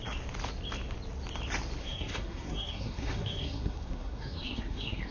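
Small songbirds chirping: short high chirps about twice a second, crowding into a quick chatter of many chirps near the end, with a few soft ticks.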